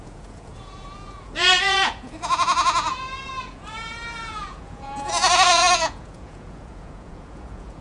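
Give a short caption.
Goats bleating.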